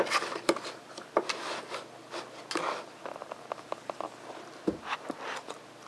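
Wooden pieces of a Nina Ottosson Dog Fighter puzzle board knocking and clicking as a dog noses and paws at them: irregular light taps throughout, with a duller thump about four and a half seconds in.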